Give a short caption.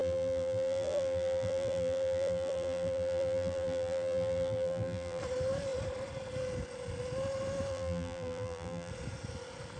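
Electric dirt bike riding: the motor and drivetrain whine at a fairly steady, slightly wavering pitch over a rough rumble of tyres and wind.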